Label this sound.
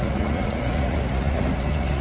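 diesel locomotive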